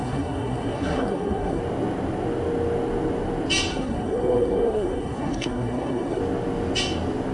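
Dover hydraulic elevator car travelling upward: a steady running hum with a faint steady whine. Two short hissing swishes come about three and a half and six and a half seconds in, and a sharp click comes between them.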